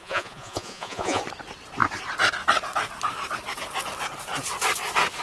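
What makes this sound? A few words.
dog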